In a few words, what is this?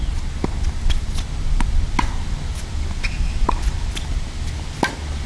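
tennis ball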